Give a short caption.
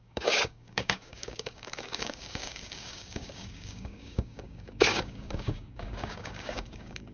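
Wrapping torn off a box of 2020 Panini Certified football cards and crinkled by hand.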